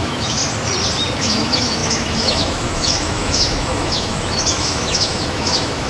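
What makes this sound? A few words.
birds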